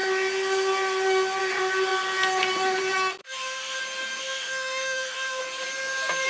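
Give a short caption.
Electric woodworking power tool motor running at a steady whine.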